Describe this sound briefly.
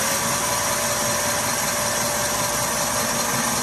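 Starter cranking a 1939 Ford flathead V8 that has its cylinder heads off. The engine turns over freely and evenly ("whirls over"), a sign it is no longer stuck.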